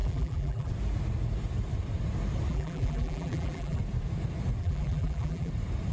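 Steady low rumble of a car driving on a snow-covered road, heard from inside the cabin: road and wind noise.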